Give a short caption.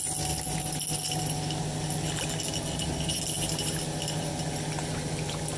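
A small fish being landed from the shallows on a fishing rod.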